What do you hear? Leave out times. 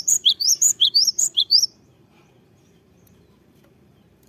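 Cinereous tit (gelatik batu) singing.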